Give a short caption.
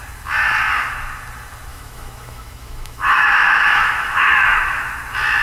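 Crows cawing in short, repeated calls that come in groups of several at a time.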